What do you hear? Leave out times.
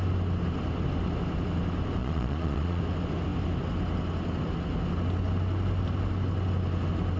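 Pickup truck cabin noise while driving on a snow-covered highway: a steady drone of engine and tyres.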